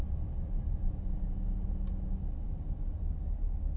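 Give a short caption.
Temsa Safir Plus coach's diesel engine running, a steady low rumble heard from inside the passenger cabin.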